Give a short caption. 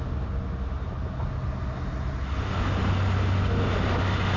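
Steady low engine drone of a boat.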